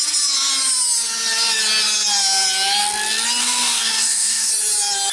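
A small die grinder with a thin cutting disc cuts a flathead slot into a steel screw, the motor whining over a hiss of grinding. The pitch sags a little under load in the middle and recovers. Just before the end the sound changes abruptly to a higher whine.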